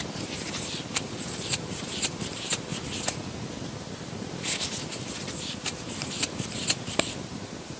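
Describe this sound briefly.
Crochet hook and yarn being worked through stitches: soft scratching and rustling in short clusters, with a few light clicks, over a faint steady room hum.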